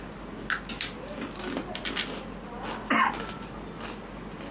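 A crisp chip bitten and chewed, with a few sharp crunches in the first second. About three seconds in there is a short cough.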